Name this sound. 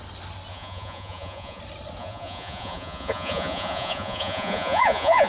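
dog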